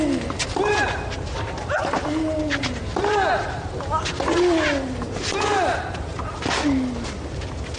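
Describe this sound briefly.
Tennis rally on a clay court.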